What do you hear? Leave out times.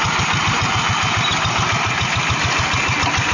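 The single-cylinder diesel engine of a two-wheel walk-behind hand tractor running steadily, its firing beating evenly and rapidly, as the tractor moves through a flooded rice paddy on iron cage wheels.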